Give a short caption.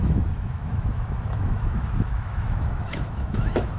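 Electric motor and gear drivetrain of a scale RC rock crawler whining as it climbs over rocks and sand.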